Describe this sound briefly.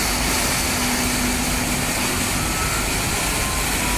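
Engines and propeller wash of the river cruise ship Volga Star as it pulls away from the quay: a steady low rumble with churning water, and a low hum that comes and goes.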